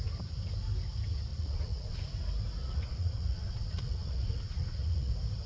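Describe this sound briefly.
Steady high-pitched drone of insects, over a constant low rumble and a few faint clicks.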